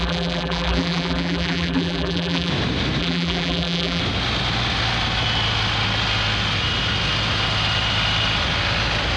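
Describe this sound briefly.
BMW R1250 GS Adventure's boxer-twin engine running as the motorcycle rides along, its note shifting slightly a few times, under a steady rush of wind noise.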